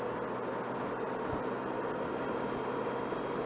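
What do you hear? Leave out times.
Touring motorcycle engine pulling up through the gears, its note rising in steps, with wind and road noise growing louder as it gathers speed.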